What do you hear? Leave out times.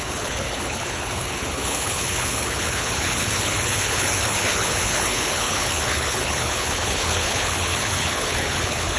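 Diesel double-decker bus driving slowly past on wet pavement.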